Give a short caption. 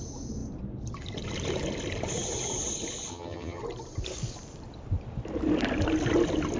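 Scuba diver breathing through a regulator, recorded underwater: exhaled bubbles gurgle and rush past.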